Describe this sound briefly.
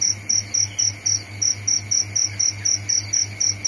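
A cricket chirping steadily: a high, rapid, evenly spaced series of chirps that carries on without a break.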